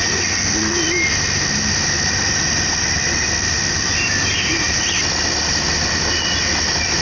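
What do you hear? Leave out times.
Field ambience of insects calling in steady, even high trills like crickets.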